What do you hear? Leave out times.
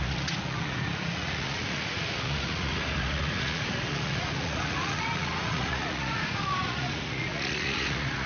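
Steady roadside traffic: car and motorcycle engines running and passing close by, with indistinct voices of people in the background.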